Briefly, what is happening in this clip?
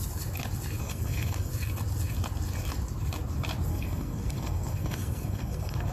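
A goat chewing dry hay close to the microphone: irregular crisp crunches and clicks over a low steady rumble.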